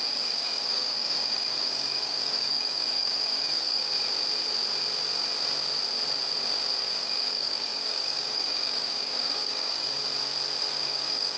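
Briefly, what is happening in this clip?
Three heavy rotary hammers (SIMKO SR890-52MA, DeWalt D25700 and Bosch GBH 8-45 DV) running together, core drilling 110 mm holes into a concrete wall. They make a loud, steady mechanical din with a high whine on top.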